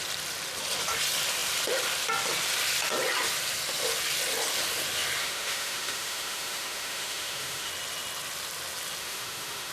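Chicken pieces frying in oil in a metal karahi with onion and tomato masala, a steady sizzle, at the browning (bhuna) stage. A metal spoon scrapes and knocks against the pan a few times between about two and three and a half seconds in as the mixture is stirred.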